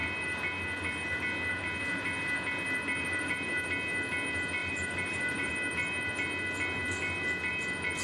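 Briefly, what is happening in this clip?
Union Pacific double-stack intermodal train rolling steadily past: the container cars' wheels rumble and click in a regular rhythm over the rails, with steady high-pitched ringing tones above the rumble.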